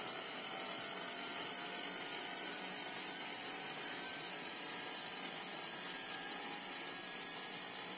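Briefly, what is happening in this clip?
Homemade electric scale-model turbofan: its electric motor, gear train and 16:1 geared flywheel whine at a high pitch.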